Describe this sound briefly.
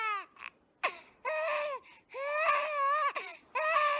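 A baby crying.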